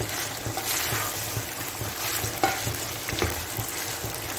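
Mutton pieces sizzling as they fry in oil in a non-stick kadai, stirred briskly with a spatula that scrapes and taps against the pan many times at an irregular pace.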